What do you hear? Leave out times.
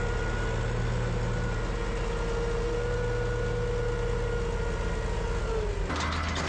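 A large engine running steadily with a deep drone and a few fixed tones.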